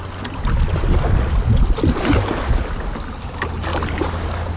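Double-bladed kayak paddle dipping and splashing in the water, stroke by stroke, over a steady rumble of wind on the microphone.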